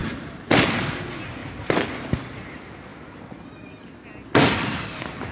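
Aerial fireworks shells bursting overhead at close range: about six sharp bangs, the two loudest about half a second in and near the end, each trailing off over a second or so.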